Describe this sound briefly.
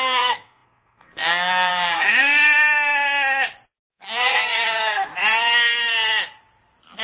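Sheep bleating over and over.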